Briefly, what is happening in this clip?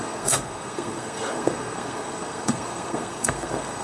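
Plastic pry tool clicking against a camcorder battery's plastic case while prying out the tightly fitted cell pack.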